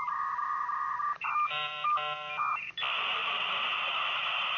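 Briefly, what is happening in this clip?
Dial-up modem connecting: steady tones.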